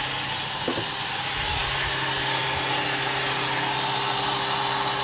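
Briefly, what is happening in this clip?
Longer Ray 5 diode laser engraver running a cutting pass.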